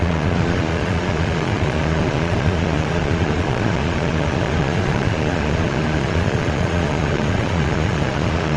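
Steady noise inside an Airbus A320 cockpit while taxiing: engines at idle and the cockpit ventilation, heard as a low rumble under an even hiss.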